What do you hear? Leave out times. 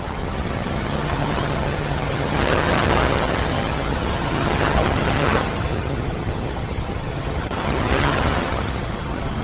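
Ocean surf.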